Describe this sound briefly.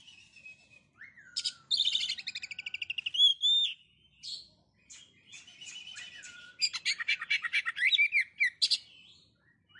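Oriental magpie-robin (kacer) singing in a series of loud phrases of clear whistles and fast chattering runs, with short pauses between phrases.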